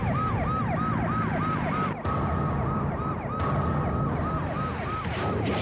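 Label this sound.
siren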